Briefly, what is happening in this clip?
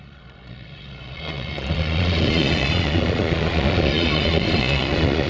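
Two coupled Siemens Desiro VT642 diesel multiple units approaching and passing at close range.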